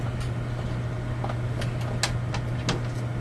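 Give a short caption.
Scattered small clicks and ticks, irregular and sped up, from LED strip lights being handled and pressed onto a wall, over a steady low hum.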